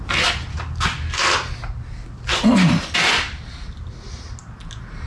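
A handful of short scraping, rustling handling sounds as hands work at a metal machining setup, the loudest two close together about two and a half seconds in.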